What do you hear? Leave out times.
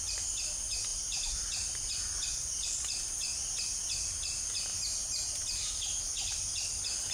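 Background ambience of chirping insects and birds.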